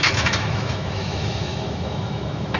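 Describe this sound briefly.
A few faint clicks and light handling noises from hands working a plastic apple-juice jug and its cap, over a low steady room hum.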